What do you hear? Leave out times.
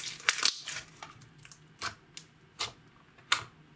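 Slime being pressed, folded and stretched by hand.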